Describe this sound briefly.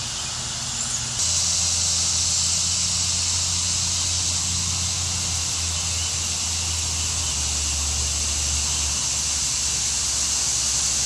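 Outdoor summer ambience: a steady high drone of insects with a few faint bird chirps, over a low rumble. The mix changes abruptly a couple of times.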